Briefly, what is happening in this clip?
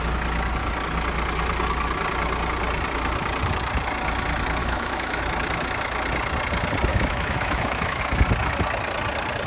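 Allis-Chalmers 7080 tractor's turbocharged six-cylinder diesel idling steadily, heard close up as it is circled.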